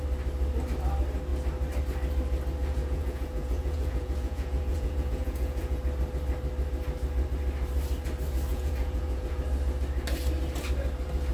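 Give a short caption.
A steady low mechanical rumble with a constant hum that does not change, and a few faint clicks on top.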